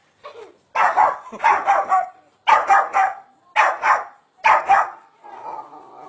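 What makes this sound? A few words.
dog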